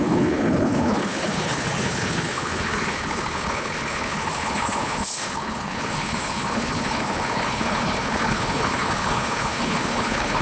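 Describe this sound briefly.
Cummins ISC diesel of a 2002 Blue Bird 40-foot transit bus idling at the curb.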